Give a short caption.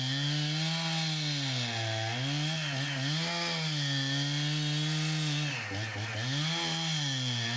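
Husqvarna 61 two-stroke chainsaw at full throttle, rip-cutting a log lengthwise into planks. The engine pitch repeatedly sags as the chain bites and picks back up.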